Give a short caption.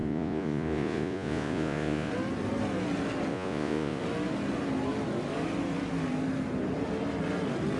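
A field of 360 sprint cars racing, their methanol-burning V8 engines rising and falling in pitch as they accelerate down the straights and lift for the turns, several engines overlapping at once.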